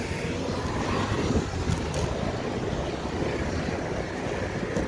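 Wind buffeting the microphone of a handheld phone while riding a bicycle: a steady, low rumbling rush.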